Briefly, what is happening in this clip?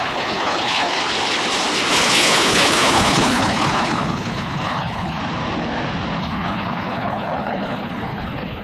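F/A-18 Hornet's twin General Electric F404 turbofans at full power on takeoff.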